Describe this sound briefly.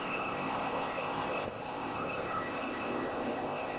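Steady loud rush of a parked airliner's turbine.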